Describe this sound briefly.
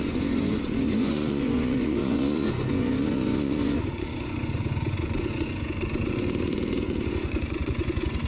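KTM dirt bike engine ridden slowly over a rocky trail.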